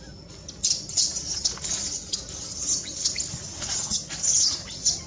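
Leafy undergrowth and dry leaf litter rustling and crackling in irregular bursts. The rustling starts about half a second in and dies down near the end.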